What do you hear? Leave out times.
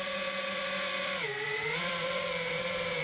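FPV quadcopter's brushless motors and propellers whining steadily, heard up close from a camera mounted on the quad.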